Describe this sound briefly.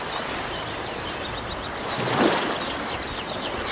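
Steady rush of a stream running over rocks, swelling louder now and then, with occasional knocks and rustles of food being handled.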